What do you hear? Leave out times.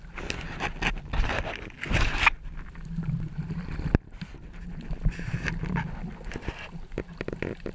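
Muffled underwater noise from a camera in its waterproof housing: a steady low rumble with irregular gurgling and sloshing bursts, and a few sharp clicks.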